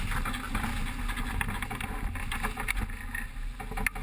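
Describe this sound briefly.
Strong wind buffeting the microphone and water rushing and splashing along the hull of a sailing yacht driving fast through rough seas. Scattered sharp clicks and knocks run through the noise.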